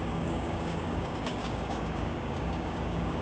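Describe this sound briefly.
Steady background noise with a faint low hum, over which the plastic layers of an Eastsheen 5x5 cube click and clack as they are turned, with a few sharper clacks.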